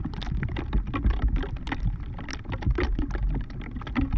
first snowflakes falling on a single dried reed. contact microphones